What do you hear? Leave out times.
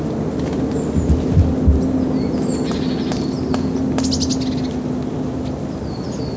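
Small birds chirping in the background.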